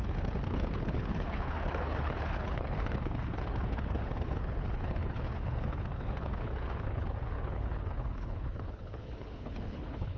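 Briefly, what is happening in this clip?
Motorcycle engine with wind and road rush, heard from the rider's seat while cruising.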